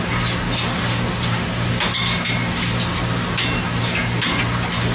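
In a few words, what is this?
tapping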